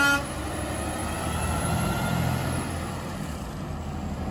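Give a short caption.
Semi trucks' engines running past with two air-horn blasts.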